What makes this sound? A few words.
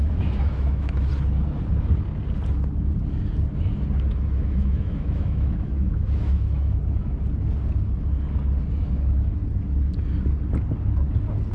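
boat motor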